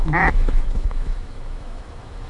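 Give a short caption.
Mallard-type quacking.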